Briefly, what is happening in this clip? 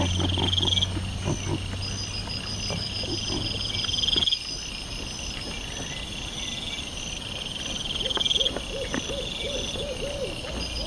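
Night insects chirping.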